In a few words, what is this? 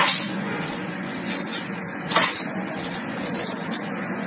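sugar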